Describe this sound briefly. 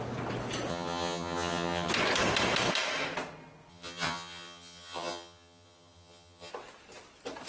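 Scattered small clicks and knocks as a walk-behind snowblower is readied.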